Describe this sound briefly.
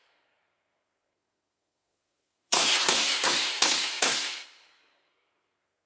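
Short-barrelled AR-15-style carbine fired through a suppressor.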